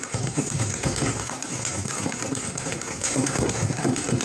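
Wire whisk beating thick batter in a stainless steel bowl: rapid, irregular clicks and taps of the wires against the metal, as the dough is mixed until fully combined.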